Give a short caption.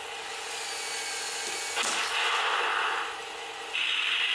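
Radio-controlled Tiger I model tank driving: its electric track motors and gearboxes whir in repeated bursts as it moves and stops, over a steady simulated engine rumble from its built-in speaker.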